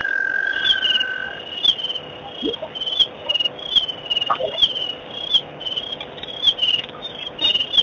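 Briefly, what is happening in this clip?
Night chorus of crickets trilling in quick, uneven pulses, with frequent sharp clicks throughout.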